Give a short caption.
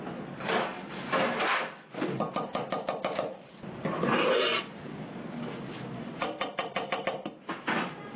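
Metal spoon scraping cake batter out of a stainless steel mixing bowl into a tube cake pan: several short runs of quick rasping, clicking strokes against the bowl.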